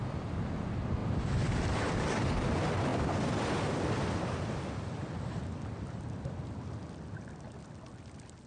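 Sea water sloshing and rushing around a camera at the surface among choppy waves. It swells to a rush about two seconds in, then fades steadily, leaving faint clicking near the end.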